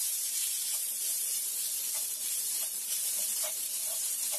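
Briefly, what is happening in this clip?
Diced chicken sizzling in hot oil in a nonstick wok as it is stir-fried, a steady hiss with a slotted spatula scraping and tapping against the pan now and then.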